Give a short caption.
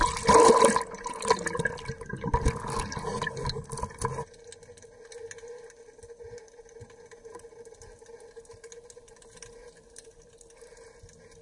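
Underwater audio of a diver's exhaled bubbles gurgling past the camera housing in several surges.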